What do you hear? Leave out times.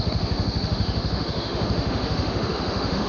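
Motorcycle riding down a steep wet concrete road: engine and road noise.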